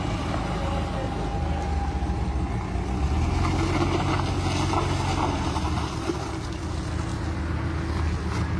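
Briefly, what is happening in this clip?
Vehicle engine running with a steady low rumble.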